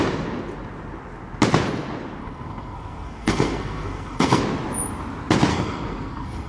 London Borough of Haringey, Greater London, UK - Fireworks, North Hill, London N6
Recorded using Roland CS10EM Binaural Mics into a Zoom H4n